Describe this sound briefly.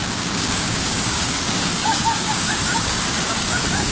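Waterfall and river rapids rushing steadily.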